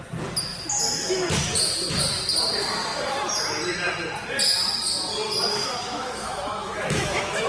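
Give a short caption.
Basketball game in a large echoing hall.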